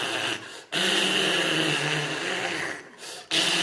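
Loud, harsh hissing with a throaty growl under it, done in imitation of a vampire. It comes in long breaths of about two seconds with short pauses between them.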